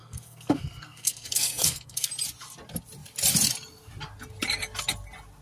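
Irregular rustling and clinking close by, in several short sharp bursts over a faint low steady hum.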